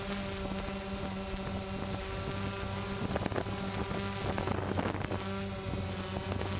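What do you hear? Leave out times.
DJI Phantom quadcopter's motors and propellers humming steadily as it hovers, picked up by its own onboard camera.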